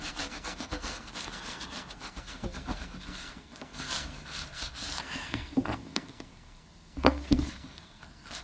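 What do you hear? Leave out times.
Fingertip rubbing and pressing wood filler into a crack in a solid mahogany tabletop: faint, scratchy rubbing strokes.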